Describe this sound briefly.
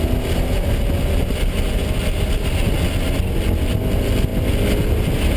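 BMW engine heard from inside the cabin at track speed, its revs rising and falling through the gears over steady wind and road noise.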